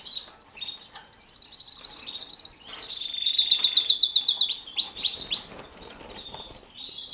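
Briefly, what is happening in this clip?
Canaries singing.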